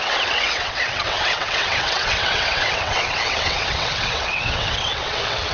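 Electric radio-controlled off-road buggies racing on a loose dirt track: several high electric-motor whines rising and falling as the cars speed up and slow down, over a steady hiss of tyres and grit.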